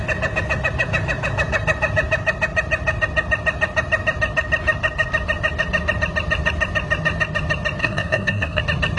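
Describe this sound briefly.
Rooster crowing one extremely long, unbroken crow.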